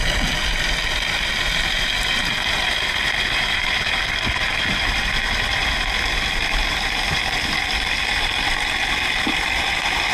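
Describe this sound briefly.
Underwater ambience dominated by the steady drone of a distant boat engine carrying through the water.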